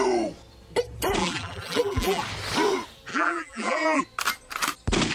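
A series of exaggerated, monster-like grunts and groans, each short cry rising and falling in pitch, coming in a quick run from about one and a half to three and a half seconds in. Several sharp thumps and whacks fall between them, with a cluster near the end.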